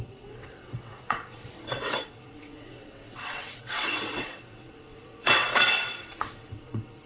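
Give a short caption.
A slotted turner scraping along the bottom of a glass baking dish as soft layers of a no-bake biscuit cake are lifted out. Several sharp knocks of the turner against the glass come through.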